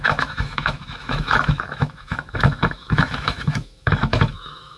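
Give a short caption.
Hands rummaging in a new phone's rigid black box and its insert: irregular taps, scrapes and knocks of the packaging, with low grunts and mutters under the breath.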